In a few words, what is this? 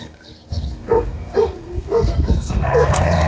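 dog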